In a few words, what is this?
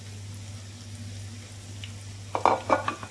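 frying food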